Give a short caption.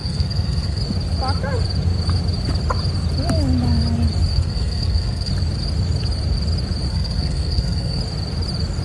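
Crickets singing in a steady, high-pitched chorus, with a few faint, short voice sounds over it.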